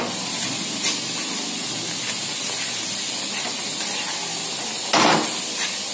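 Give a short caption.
Vermicelli cooking in sugar syrup in a metal kadhai, stirred and scraped with a spatula.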